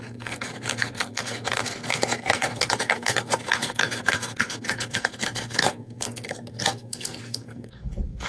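Small scissors cutting through thick box cardboard: a quick, irregular run of short crisp snips that stops about six and a half seconds in.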